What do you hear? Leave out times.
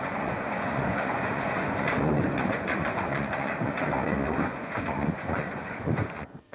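A freight train of coal hopper wagons rolling past with a steady rumble of wheels on rail.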